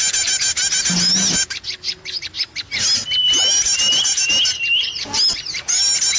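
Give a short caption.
Bird-lure recording of many small songbirds calling at once: a loud, noisy tangle of rapid trills, chirps and short whistled notes, layered and repeating, made to draw wild small birds in close.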